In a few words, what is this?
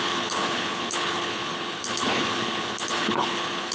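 computer mouse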